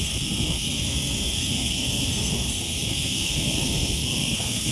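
Wind buffeting the microphone in a steady, fluttering rumble, with a steady high hiss above it.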